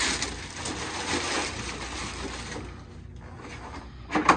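Clear plastic packaging bag crinkling and rustling as it is handled over an RC truck's body, busiest in the first three seconds. A short, louder sound comes near the end.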